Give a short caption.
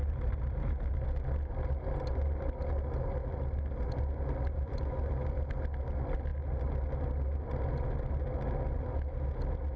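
Steady wind and road rumble from a bicycle ride along a street with car traffic, picked up by a GoPro's microphone.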